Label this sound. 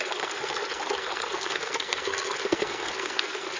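stream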